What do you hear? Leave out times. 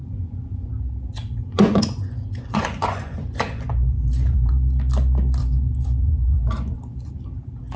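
Close-up eating sounds: wet chewing and lip smacks in short clusters.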